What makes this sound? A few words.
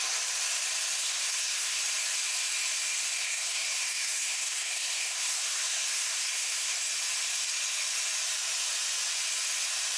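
angle grinder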